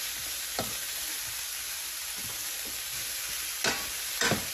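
Shredded cabbage sizzling steadily in butter in a stainless steel skillet as it is stirred with a wooden spatula. A faint tap comes about a second in, and two sharp knocks of the spatula against the pan come near the end.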